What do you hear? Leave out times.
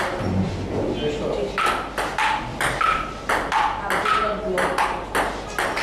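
Table tennis rally.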